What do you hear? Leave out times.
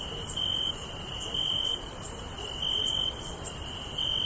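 Night chorus of crickets: a continuous high-pitched shrill from many insects.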